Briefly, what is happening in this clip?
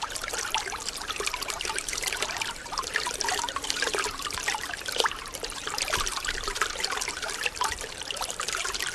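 Shallow canal water trickling steadily through a gap in a mud bank into a woven bamboo fish trap, with many small irregular splashes.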